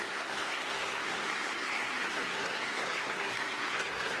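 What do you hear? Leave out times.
Audience applauding.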